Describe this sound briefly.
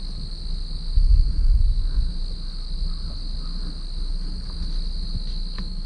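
Steady high-pitched insect trill.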